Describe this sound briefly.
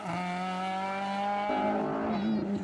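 Rally cars driven flat out on a tarmac stage: the engine note climbs and drops again and again as they rev through the gears and lift off for corners.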